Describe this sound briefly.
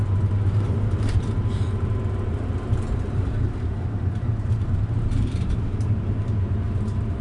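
Scania OmniLink city bus heard from inside: the steady low drone of its rear-mounted diesel engine.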